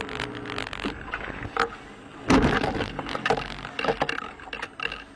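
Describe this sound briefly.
Car driving, heard from inside the cabin.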